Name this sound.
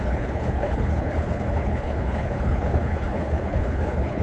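3D printer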